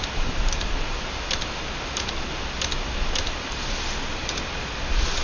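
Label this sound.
computer clicks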